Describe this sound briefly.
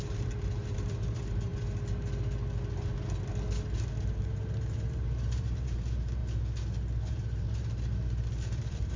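Diesel locomotive running steadily under way.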